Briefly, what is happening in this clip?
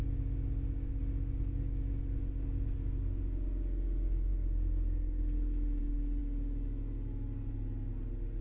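Inside a MAZ-203 city bus under way: a steady low engine drone with a whine from the drivetrain.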